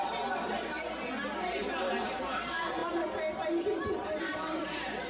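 Crowd chatter: many voices talking at once in a large hall.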